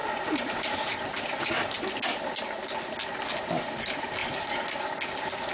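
Pekingese puppies eating from a bowl: irregular soft clicks and smacks of chewing and lapping, with a couple of louder clicks about two seconds in.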